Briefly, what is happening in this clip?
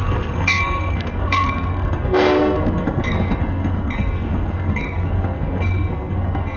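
Metra commuter train arriving, with its horn sounding five blasts.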